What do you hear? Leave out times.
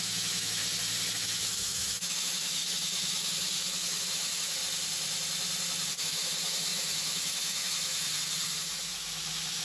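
Belt grinder running with its abrasive belt grinding a forged steel knife blade made from a scrap bearing: a steady motor hum under a loud hiss of grinding. The sound changes abruptly a few times.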